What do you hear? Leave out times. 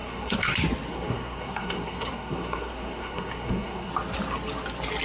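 A dog's mouth sounds.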